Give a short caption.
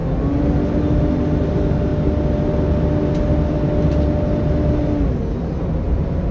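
Volvo B7TL double-decker bus heard from inside on the move: its engine and cooling fan running with a steady pitched drone over low rumble and road noise.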